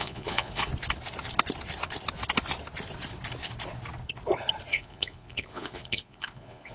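Ratchet wrench clicking in quick runs as it is swung back and forth, unscrewing a spark plug from a V6 cylinder head after the plug's corrosion-tight grip has been broken. The clicking is fast and steady for about four seconds, then turns into scattered single clicks.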